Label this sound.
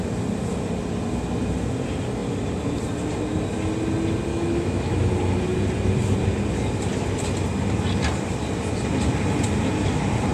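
subway train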